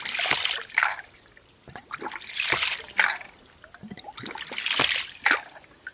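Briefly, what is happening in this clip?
Homemade ram pump working with a 5/4-inch slide check valve as its waste valve.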